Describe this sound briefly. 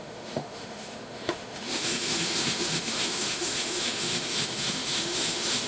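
Fresh wasabi root being rubbed in circles on a sharkskin grater.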